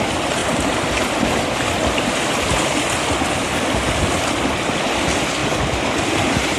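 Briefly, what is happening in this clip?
Steady splashing and churning of water from several backstroke swimmers' arm strokes and kicks in a pool.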